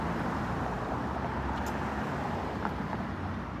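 Steady road traffic noise from a busy multi-lane street, cars going by with a continuous hum of tyres and engines.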